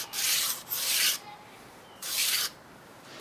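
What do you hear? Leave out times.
Hardened steel burnisher stroked along the edge of a thin Japanese saw-blade scraper clamped in a vise, rolling a hook on the edge.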